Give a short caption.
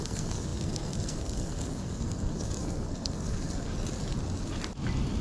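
Open wood fire under a grill grate crackling and popping over a steady low rumble.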